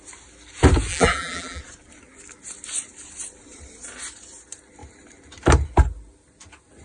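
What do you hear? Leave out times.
Handling noise from a Makita UD2500 garden shredder's electric motor being turned over and set down on a workbench: scattered knocks and clunks of its metal housing, with softer handling noise between.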